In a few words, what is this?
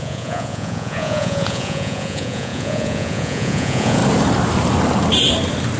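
insects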